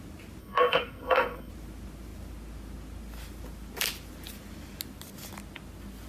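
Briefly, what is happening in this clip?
Tabletop handling sounds: a couple of light clicks.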